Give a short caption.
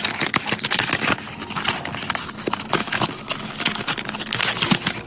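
Earphone packaging being handled and pulled apart: the cardboard box and a clear plastic blister tray crinkle and crackle.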